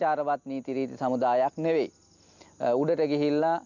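A man narrating in Sinhala in short phrases, pausing for about a second midway, over a steady high-pitched drone.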